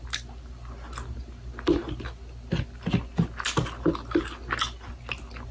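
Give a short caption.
Close-up mouth sounds of a person chewing spicy Korean noodles, with wet clicks and smacks.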